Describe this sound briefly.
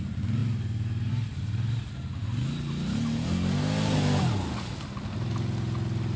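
ATV engines running and revving as the quads drive around, the engine pitch rising and falling several times.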